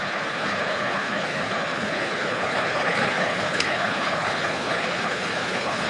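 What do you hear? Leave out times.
PKP Cargo ET22 electric locomotive hauling tank wagons, approaching with a steady rumble of wheels on rail that grows steadily louder.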